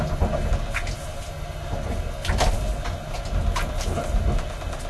train, toilet, wash, Moscow to Voronezh
WC (toilet) interior washing sounds
rail, rail-road, railroad, railway, train, wagon